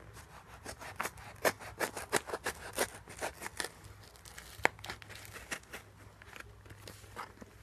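A pocket knife blade slitting the packing tape and paper wrapping on a small box. The tape and paper crackle in an irregular run of sharp clicks and ticks.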